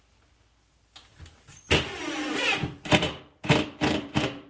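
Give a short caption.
Cordless drill driving screws through a pre-drilled plywood drawer stop in two short runs, with a thin high motor whine, and sharp knocks and clicks between them as the drill and stop are handled.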